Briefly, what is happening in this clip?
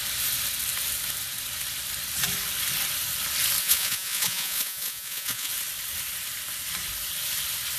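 Sliced beef hitting hot oil in a stainless steel skillet.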